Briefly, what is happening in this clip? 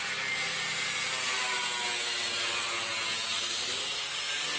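A few knocks and handling clatter.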